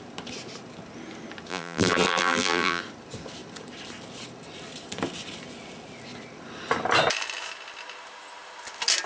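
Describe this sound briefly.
Close-up handling of small metal hand tools and a circuit board while a resistor is fitted: scattered light clicks and taps, with a few louder metallic rattles and clinks of pliers or tweezers against the board and work surface.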